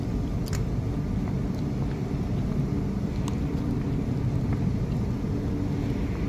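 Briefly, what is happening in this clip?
Steady low rumble with a faint hum, and a few faint clicks.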